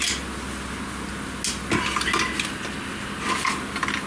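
A few light clicks and knocks from a USB charging lead being fitted into the plastic charging base of a cordless screwdriver.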